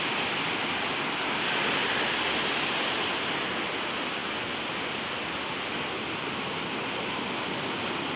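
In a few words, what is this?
sea waves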